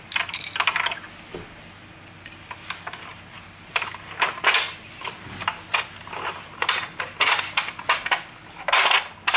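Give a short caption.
Screwdriver turning out the Phillips screws that hold the motor down in a Hoover upright vacuum: a string of small, irregular clicks and scrapes.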